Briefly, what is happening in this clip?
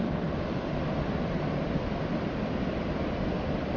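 Pacific Ocean surf breaking offshore and washing up a sandy beach: a continuous rushing wash of waves.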